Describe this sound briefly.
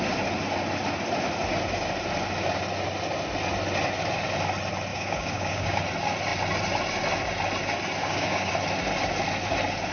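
Rice combine harvester's diesel engine and threshing machinery running steadily while it cuts standing rice, a continuous mechanical drone.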